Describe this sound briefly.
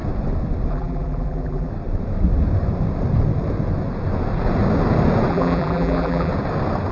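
Water splashing and sloshing heavily as a person plunges into an inflatable paddling pool, slowed down into a deep, continuous rumbling wash.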